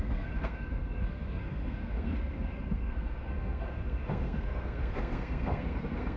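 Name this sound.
freight train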